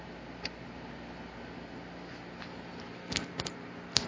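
Small plastic clicks of HO-scale model train cars being handled and coupled on the track: a single click well under a second in, and a quick cluster of clicks near the end. A steady low hum runs underneath.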